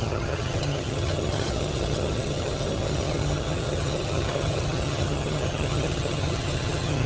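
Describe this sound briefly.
Grumalu radio-controlled Caterpillar excavator's hydraulic drive running with a steady hum that steps up and down several times as it works.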